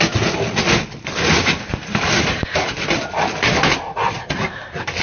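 Clear plastic bag of carrots crinkling and rustling in irregular bursts as a large dog noses and paws at it, with a couple of sharp clicks about two seconds in.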